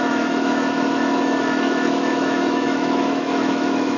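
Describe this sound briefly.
Electric tractor running as it creeps along, a steady motor hum that holds one even pitch throughout.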